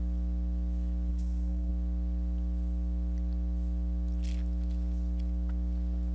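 Steady electrical mains hum, a low buzz with a stack of overtones, running without change under the recording. A faint brief hiss a little past two-thirds of the way through.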